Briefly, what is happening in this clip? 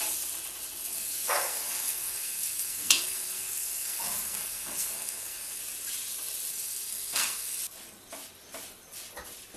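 Paneer slices sizzling as they fry on a hot iron tawa. A metal spatula clicks against the pan a few times as they are turned.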